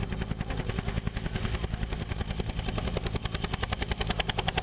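Agusta-Bell AB212 twin-turbine helicopter hovering, its two-bladed main rotor beating at about ten beats a second over a steady engine and rotor rumble. The beating grows sharper near the end.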